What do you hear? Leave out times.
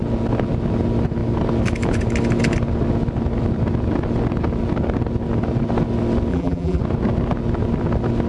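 Yamaha 250 hp outboard motor running at high speed with a steady drone, under heavy wind noise on the microphone.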